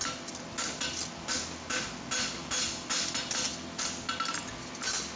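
Hand hammer striking a red-hot steel horseshoe on an anvil in a steady run of blows, about two or three a second, stopping near the end. The farrier is forging the shoe into shape.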